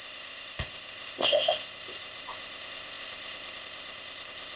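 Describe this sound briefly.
Steady high-pitched insect chorus, with four sharp snaps or clicks standing out over it.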